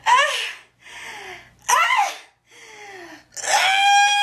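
A woman's short, sharp gasping cries with quieter breaths between them, then a long, held scream starting near the end.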